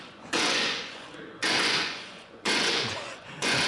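Four harsh metallic bursts, about one a second, each starting suddenly and dying away, as a wrench is worked against rusted, seized bolts under the rear of a car.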